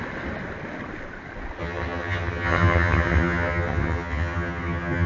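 Sea washing against shoreline rocks with wind rumbling on the microphone; the low rumble grows stronger in the second half.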